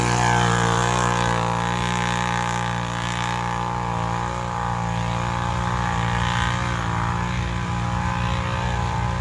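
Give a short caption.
Several ATV engines, among them a Can-Am Renegade, running hard as the quads churn through mud. There is a steady engine drone throughout.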